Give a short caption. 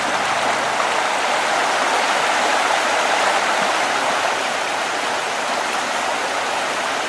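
A stream rushing in a steady, even flow of water.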